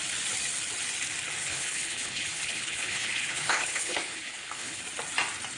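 Chopped vegetables sizzling as they sauté in hot oil in a wide pan, stirred with a wooden spatula. The spatula knocks against the pan a few times in the second half.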